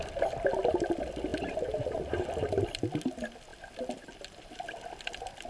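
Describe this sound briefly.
Underwater recording of moving water.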